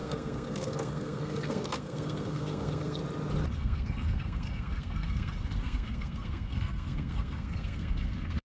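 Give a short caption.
Water running from a caravan sink tap while dishes are washed, with frequent clinks of dishes and utensils and a steady hum underneath.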